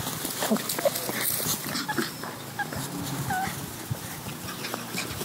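Young puppies giving a few faint, brief whimpers and squeaks among scattered light rustles and ticks as they move about on grass.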